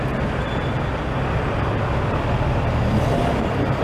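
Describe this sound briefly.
NJ Transit light-rail tram approaching and rolling into a station, with a steady rumble of its running.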